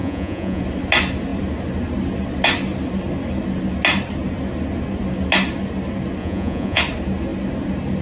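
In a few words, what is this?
metronome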